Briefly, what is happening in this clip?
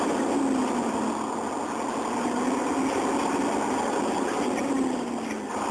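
Engine running.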